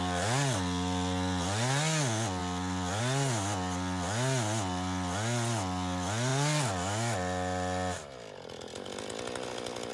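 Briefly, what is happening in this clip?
Gas chainsaw's two-stroke engine cutting through a log, its speed swinging up and down as the chain bites.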